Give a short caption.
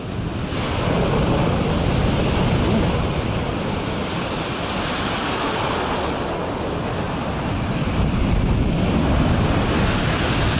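Stormy sea surf.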